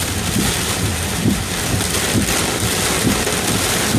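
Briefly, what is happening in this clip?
Heavy rain pelting the roof and windshield of a moving car, heard from inside the cabin as a dense patter, over a steady low rumble of the car on the wet road.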